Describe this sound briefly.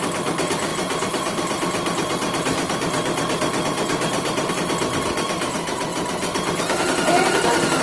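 Computerized embroidery machine stitching a test design: a steady, rapid needle rattle.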